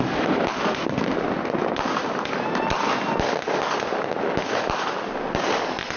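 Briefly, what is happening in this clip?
Aerial fireworks going off in quick succession.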